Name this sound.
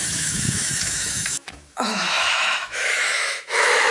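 cough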